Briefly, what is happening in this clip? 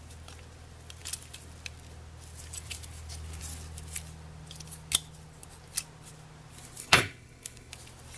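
Small plastic parts of a model locomotive clicking and snapping under gloved fingers as a speaker housing is pushed and worked onto the frame, not yet seating fully. Scattered sharp clicks.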